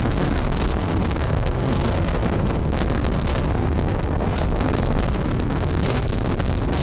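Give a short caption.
Strong storm wind blowing across a phone's microphone: a loud, steady rumbling rush, with heavy surf breaking on the beach beneath it.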